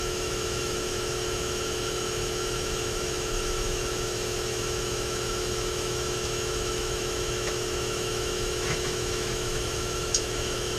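Steady electrical hum made of several fixed tones, with a few faint clicks late on; the sound drops out completely for a moment near the end.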